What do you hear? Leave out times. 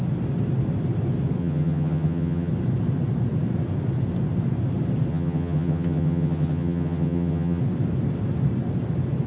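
Airbus A350 cabin noise in the climb after takeoff: a steady low rumble of the Rolls-Royce Trent XWB engines and airflow heard through the fuselage, with a faint high steady whine above it.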